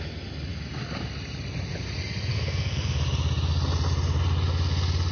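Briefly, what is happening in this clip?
Distant Boeing 737's jet engines at takeoff thrust during its takeoff roll.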